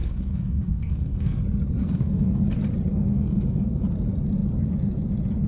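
Steady low rumble inside an airliner cabin as the plane rolls along the runway after landing.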